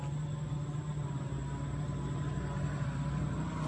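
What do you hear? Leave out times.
A steady low mechanical hum, like an engine running.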